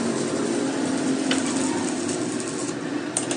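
Metal lathe running with a steady low hum. A couple of light metallic clicks come near the end.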